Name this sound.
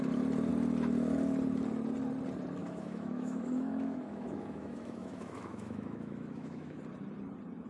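motorcycle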